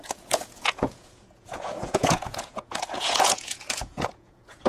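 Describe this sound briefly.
Hockey card box packaging being torn open.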